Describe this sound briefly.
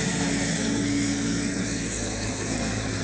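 New Holland Kobelco E50.2 mini excavator's diesel engine running steadily under load while its hydraulics work the bucket, digging silt out of a drainage ditch.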